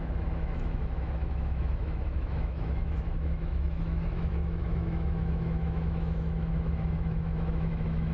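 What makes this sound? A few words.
diesel locomotive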